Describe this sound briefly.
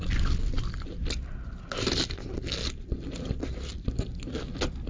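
Close-miked ASMR eating of a spicy Indonesian meal of stir-fried sliced beef, fried chicken and raw stink beans.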